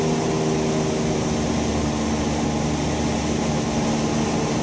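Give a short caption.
Thruster T600N microlight's two-stroke engine and propeller droning steadily in flight, with wind rushing over the microphone.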